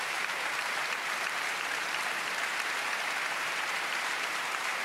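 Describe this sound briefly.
Concert audience applauding, a dense, even clapping at a steady level throughout.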